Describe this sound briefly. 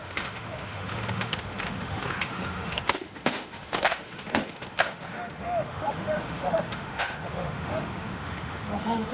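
Armoured sword-and-shield sparring: sword blows knocking against shields and armour in irregular flurries.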